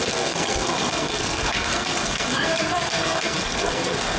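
Pancakes frying in oil on a flat griddle, a steady sizzle. About halfway through comes a run of half a dozen sharp clicks.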